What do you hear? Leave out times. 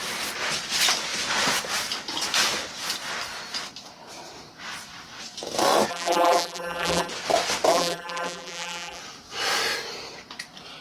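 Nylon shoulder straps and fabric of a soft crossbow case rubbing and rustling as it is slung on like a backpack.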